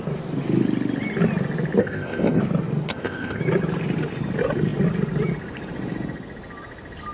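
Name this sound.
lion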